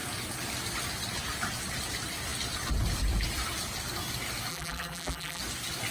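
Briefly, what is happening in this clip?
Steady rain falling and spattering, an even hiss of drops.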